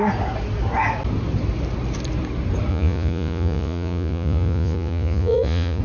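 Steady low wind rumble on a phone microphone outdoors, with a short vocal sound about a second in and another near the end.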